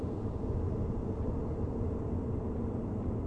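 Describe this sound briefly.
Passenger carriage of a train running at speed, heard at an open window: a steady rumble of wheels on rail.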